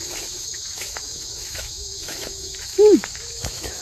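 Steady high chirring of crickets and other insects, with a few light ticks and rustles underfoot. About three seconds in, a short, loud pitched sound drops sharply in pitch.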